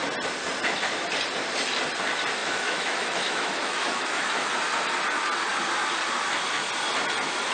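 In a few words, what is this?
subway train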